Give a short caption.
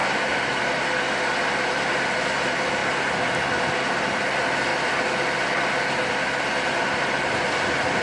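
Boat travel hoist's engine running steadily.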